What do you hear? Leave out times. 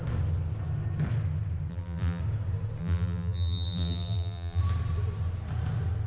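Basketball bouncing on a hardwood gym floor in an echoing hall.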